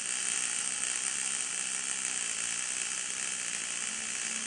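Welding arc of a BOA-408i bore welder laying weld around the inside of a bore, a steady hiss.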